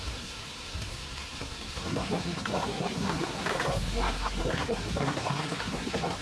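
Steady rain hiss, joined about one and a half seconds in by the louder splashing of muddy water and wet sand pouring down a sandy slope in a mudslide, with a low rumble underneath from about halfway through.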